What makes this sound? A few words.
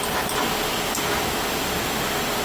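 bird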